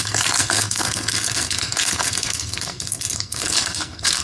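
Clear plastic wrap around a stack of trading cards crinkling and tearing as fingers pick at it and peel it open, a dense run of small crackles.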